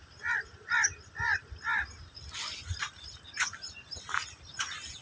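A crow cawing four times, about two caws a second, faintly, followed by several short scratchy rustles.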